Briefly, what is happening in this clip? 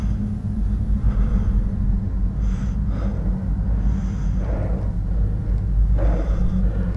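A deep, steady rumbling drone, with a man breathing heavily in short, uneven gasps over it.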